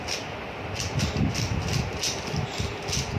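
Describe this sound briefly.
Plastic 3x3 Rubik's cube being turned quickly by hand: irregular, rapid clicking and clacking of its layers, with soft low knocks from handling the cube.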